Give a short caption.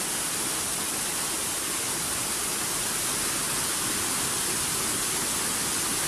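Steady rush of water spilling over a small concrete weir as a waterfall.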